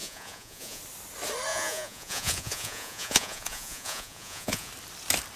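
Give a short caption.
Irregular sharp knocks and taps, about seven of them spread unevenly.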